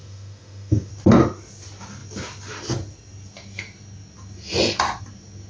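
A metal cake tray shifted and turned by hand on a tabletop: a few short knocks and scrapes, the loudest about one and a half seconds in, over a low steady hum.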